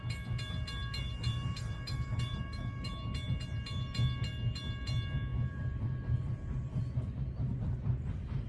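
Railroad grade-crossing bell ringing in rapid, evenly spaced strokes, about three a second, over a low steady rumble. The bell stops about five seconds in as the steam train approaches.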